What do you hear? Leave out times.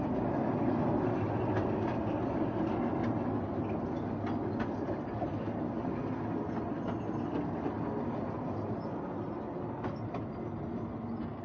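Miniature railway ride-on carriages running along the track, wheels rumbling and clicking over the rail joints.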